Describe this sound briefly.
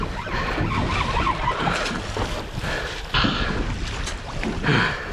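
Wind buffeting the microphone over water noise around a small boat at sea.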